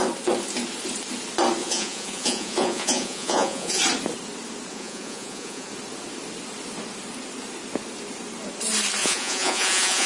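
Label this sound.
frying pan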